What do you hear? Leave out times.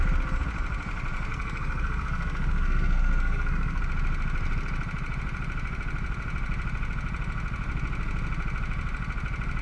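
Go-kart engines running, heard from on board a kart, a continuous drone with a strong low rumble.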